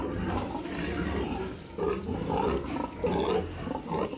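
Sows and gilts in their pens vocalizing in irregular bursts, loudest past the middle, over a steady low rumble.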